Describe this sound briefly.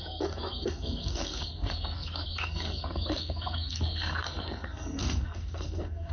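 Close-miked wet chewing and mouth sounds of eating curry and rice by hand: smacking lips and many short, sharp clicks.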